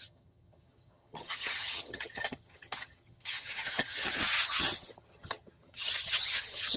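Styrofoam packing peanuts being swept and shuffled by hand across a tabletop, rustling and squeaking in three bursts with small clicks between them.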